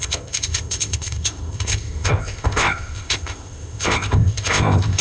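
Ratchet strap's ratchet being cranked, its pawl clicking in quick runs as the strap tightens around a truck's front coil spring to compress it.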